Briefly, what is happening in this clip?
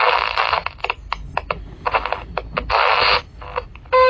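Mikki 2 pocket transistor radio tuned across the medium wave (AM) band, heard through its tiny speaker.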